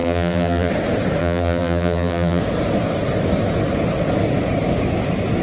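Small mountain waterfall and stream rushing steadily over rocks into a pool, heard close up as an even, unbroken rush of water.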